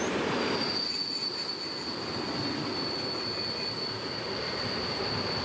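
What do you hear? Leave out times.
Freight train of tank wagons rolling along.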